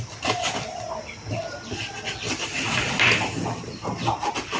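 Knife work on fish on a cutting board: small scrapes and taps, with one sharp knock about three seconds in. Faint bird calls sound in the background.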